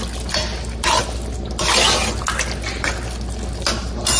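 A metal spoon stirring a thick, wet sausage, cream cheese and Rotel dip in an enameled Dutch oven: irregular clicks and scrapes of the spoon against the pot, with wet squelching of the mixture between them.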